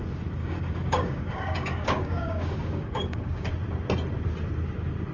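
Scattered sharp mechanical clicks and knocks, about one a second, over a steady low hum.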